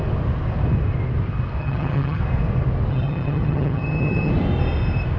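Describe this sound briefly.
Busy motorbike and scooter traffic heard from among the riders: a steady low rumble of small engines and tyres on the road, swelling as bikes pass close.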